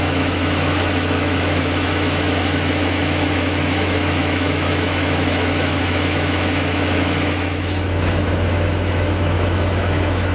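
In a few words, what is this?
ship machinery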